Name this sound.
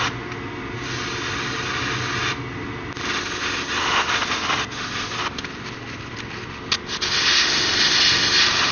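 airbrush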